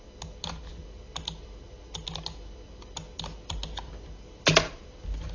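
Computer keyboard being typed on: irregular key clicks, some in quick runs, with one louder click about four and a half seconds in.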